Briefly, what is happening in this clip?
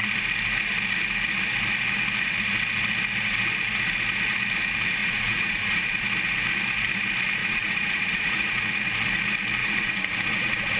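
Race car running at steady speed, heard close up from its front suspension: a continuous mix of engine, tyre and wind roar with no clear changes in pitch.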